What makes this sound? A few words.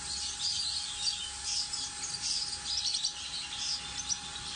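lovebird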